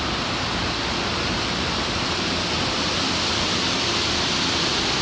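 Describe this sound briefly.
Waterfall cascading into a rock pool.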